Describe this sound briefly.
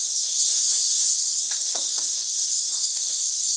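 Loud, steady, high-pitched insect chorus that drones on without a break.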